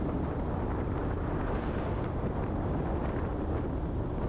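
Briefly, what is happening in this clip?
A Ford Mustang's exhaust running steadily, a loud, constant low rumble with wind noise on the microphone.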